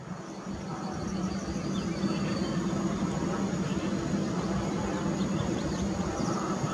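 Steady hum of a stationary EN57AL electric multiple unit's equipment, with a higher steady tone joining near the end.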